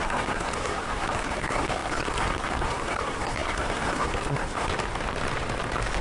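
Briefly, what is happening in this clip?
Light rain falling on an umbrella, a dense run of small drop ticks.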